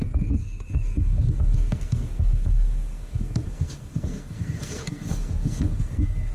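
Hands working close to the mic on a desktop, rubbing an eraser and its crumbs over paper: a quick, irregular run of low rubbing strokes and light bumps, with a faint short squeak now and then.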